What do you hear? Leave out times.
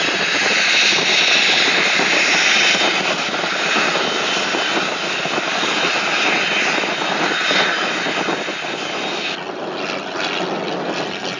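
A Hawker Beechcraft Premier 1's twin turbofans whine and hiss steadily as the jet taxis.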